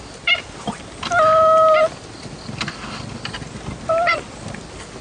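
Black-and-white cat meowing about three times: short calls, with one longer, level meow about a second in that is the loudest.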